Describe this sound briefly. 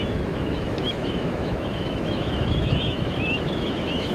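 Surf breaking on a reef shore, a steady wash of waves. Over it come short, high bird chirps now and then.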